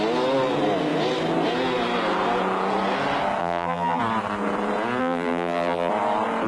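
Off-road race vehicle engines revving up and down as 4x4s drive past on a dirt and grass course, the pitch rising and falling continuously.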